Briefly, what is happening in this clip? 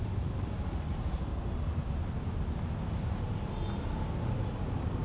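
Outdoor street ambience: a steady low rumble with no clear single event.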